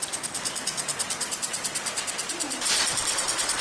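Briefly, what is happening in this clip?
Spinning lawn sprinkler spraying water.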